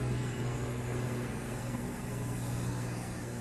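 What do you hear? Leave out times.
Blade Nano CP X micro collective-pitch RC helicopter in flight: the whine of its motor and rotors rising and falling in pitch.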